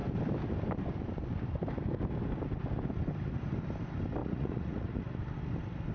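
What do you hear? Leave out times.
Steady street traffic noise, motor vehicles such as cars and motorbikes passing.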